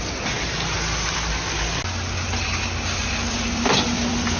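A motor running with a steady low hum that shifts up in pitch about two seconds in, with a single sharp knock near the end.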